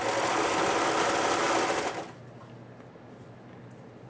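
A Baby Lock Imagine serger running at speed for about two seconds as it stitches a pair of patchwork squares, sewing the seam and finishing the edge in one pass, then stopping.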